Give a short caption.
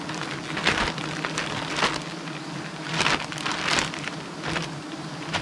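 Steady buzzing hum of a disturbed colony of giant honeybees swarming around their comb.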